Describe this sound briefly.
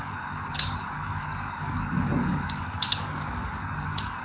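Thin blade scoring criss-cross lines into a bar of soap.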